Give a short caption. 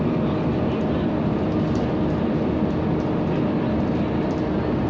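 Volvo B7TL double-decker bus with a ZF gearbox heard from on board while driving, its loud hoover-like whine sounding steadily over engine and road noise.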